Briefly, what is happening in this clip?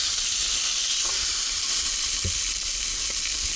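Raw meat strips and hash brown patties sizzling steadily on a hot ribbed griddle.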